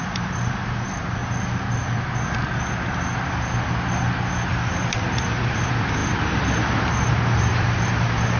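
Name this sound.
insect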